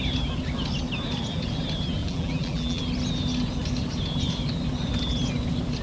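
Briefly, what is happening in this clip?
Many small birds chirping, with short overlapping calls repeating throughout. Underneath is a steady low hum and a background rumble.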